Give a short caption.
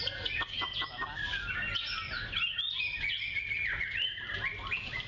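White-rumped shamas singing, several overlapping in a dense, unbroken stream of varied high whistles and rapid repeated notes.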